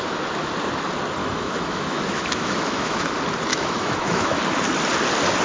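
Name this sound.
ocean waves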